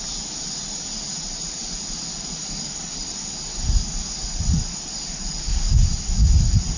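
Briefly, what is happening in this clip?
Steady, high-pitched insect chorus buzzing without a break.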